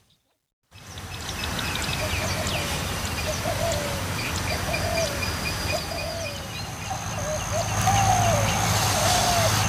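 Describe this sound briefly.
Outdoor ambience with several birds calling: short high chirps and a warbling call repeated several times.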